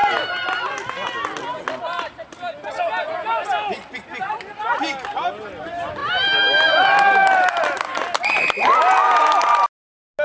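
Several voices shouting and calling out together during a rugby ruck near the try line, the loudest long shouts coming about six and a half seconds in and again near the end.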